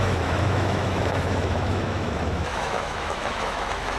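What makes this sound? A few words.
truck engine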